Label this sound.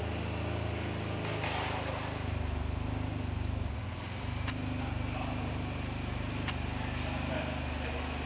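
car engine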